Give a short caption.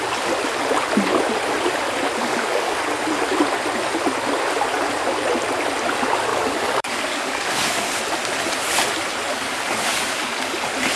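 A stream flowing steadily, a constant rush of running water.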